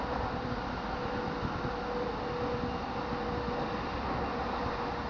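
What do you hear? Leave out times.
JR Joban Line commuter electric train running at speed, heard from inside the carriage: a steady rumble of wheels on the rails with a steady hum over it.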